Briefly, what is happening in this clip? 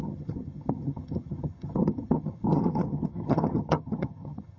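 Handling noise from a camera raised on a pole: irregular knocks and rattles as the pole is moved, with wind buffeting the microphone.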